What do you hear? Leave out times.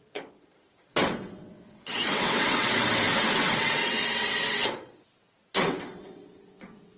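Cordless drill drilling out a steel rivet in a 1966 Chevy Biscayne's grille bracket.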